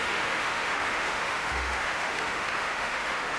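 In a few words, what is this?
audience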